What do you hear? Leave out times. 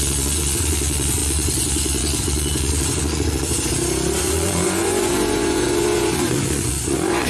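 Motocross bike engine revved by hand on the stand.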